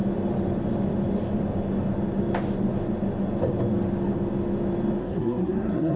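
Electric train running through a station yard, heard from on board: a steady motor drone with two sharp clicks from the wheels about two and a half and three and a half seconds in.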